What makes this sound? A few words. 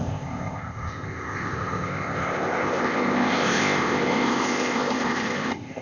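engine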